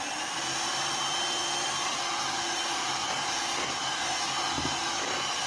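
Electric hand mixer switched on and running steadily, its beaters whipping whipped cream with red food colouring folded in; the motor's whine rises briefly as it spins up, then holds at one pitch.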